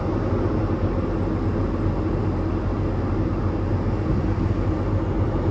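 Tractor's diesel engine running steadily, heard from inside the cab as a constant low drone.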